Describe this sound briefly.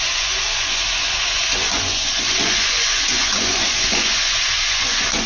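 Mutton pieces and onions sizzling in hot oil in a black kadhai, turned over with a steel spatula.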